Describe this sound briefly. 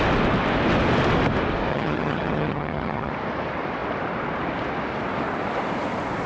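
Loud, steady rushing of river whitewater rapids, with wind buffeting the camera microphone.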